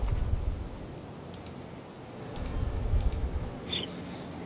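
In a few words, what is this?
computer mouse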